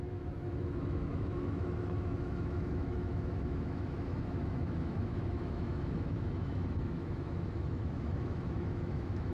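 Steady low rumble of tyre and engine noise in the cabin of a car driving at highway speed.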